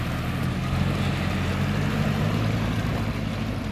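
Mitsubishi Pajero engine running steadily at low revs as the SUV creeps through a shallow river crossing, its wheels splashing and churning the water, with a rushing of water throughout. The engine hum eases off slightly near the end.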